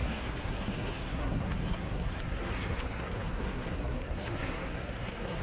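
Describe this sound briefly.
Wind rumbling on the microphone over small waves washing against shoreline rocks, a steady unbroken noise.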